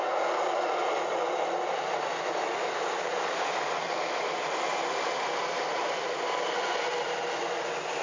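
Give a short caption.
Tokyo Metro Namboku Line 9000 series electric trains running on the rails, wheels clattering.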